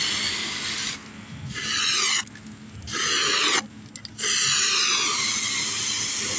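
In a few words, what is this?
spray can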